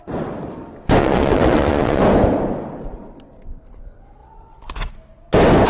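Two long bursts of very close gunfire, the first starting about half a second in and the second near the end, each holding at full loudness for over a second before trailing off.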